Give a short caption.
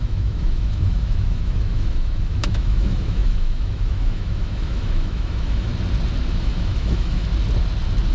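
Car driving on a wet road, heard from inside the cabin: a steady low rumble of engine and tyres, with a few brief sharp ticks scattered through.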